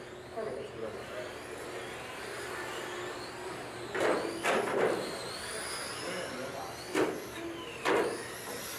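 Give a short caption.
Electric RC race cars on an indoor carpet track, their motors whining high and rising and falling in pitch as the cars accelerate and brake through the corners.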